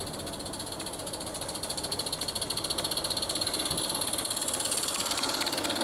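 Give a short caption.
Roundhouse live-steam garden-railway locomotive working with a fast, even chuff as it approaches with its train.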